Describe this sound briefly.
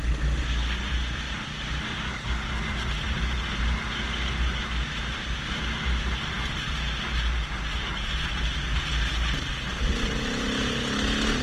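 KTM 500 EXC single-cylinder four-stroke dirt bike running under way, heard from the rider's helmet with heavy wind rumble on the microphone.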